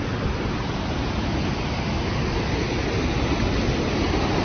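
Steady rushing noise of a waterfall close by, growing slightly louder toward the end.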